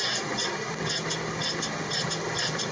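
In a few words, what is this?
surface grinder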